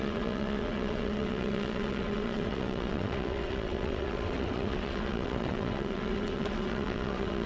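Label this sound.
vehicle engine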